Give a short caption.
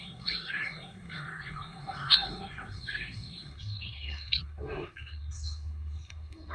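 Birds chirping and calling, many short quick notes one after another with no pause, over a thin steady high-pitched whine.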